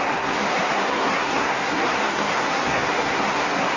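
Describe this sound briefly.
Fast, shallow river rushing over rocks.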